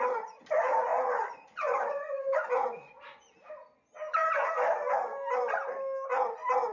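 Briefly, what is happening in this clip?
Several penned hunting dogs barking and howling excitedly at a paca just outside their kennels, their calls overlapping almost without a break.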